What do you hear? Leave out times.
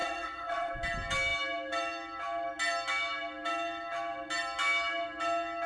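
Full peal of two bronze church bells cast by Grassmayr, tuned to C-sharp and E, ringing together.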